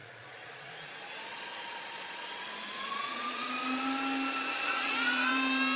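Cisco Catalyst 3850 switch's cooling fans spinning up at power-on, a whine that sounds like a jet engine. Several tones climb in pitch together as it grows louder over about five seconds, then hold steady near the end.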